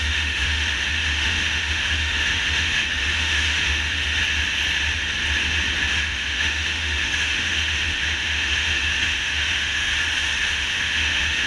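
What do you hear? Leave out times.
Motorcycle riding at highway speed: a steady rush of wind buffeting the microphone, with a low, fluttering rumble over the engine and road noise.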